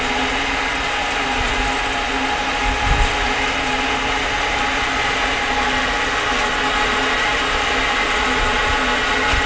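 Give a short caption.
Twin-fan aquarium cooling unit running on a goldfish tank: a steady mechanical hum, described as very loud, mixed with water sound from the tank's filter.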